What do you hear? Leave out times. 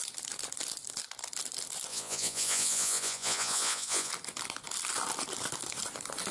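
Foil trading card pack wrapper crinkling and tearing as it is opened, a dense crackle of many small crinkles.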